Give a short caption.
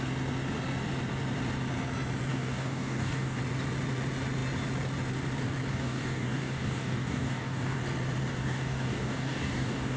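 Steady cabin drone of a small single-engine turboprop plane in cruise flight: engine and propeller giving an unchanging low hum over a wide rushing noise.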